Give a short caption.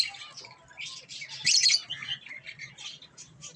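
Budgerigars chattering.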